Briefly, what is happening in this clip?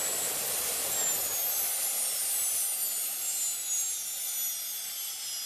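Jet engine on a test stand running steadily with a loud, high-pitched whine over a rushing noise.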